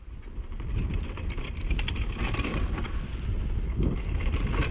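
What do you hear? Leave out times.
Mountain bike riding fast down a dirt trail: tyres crunching over packed dirt and stones, with the bike rattling over bumps and wind rumbling on the microphone.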